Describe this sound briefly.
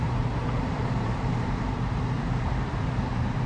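Heavy diesel earthmoving machinery running steadily.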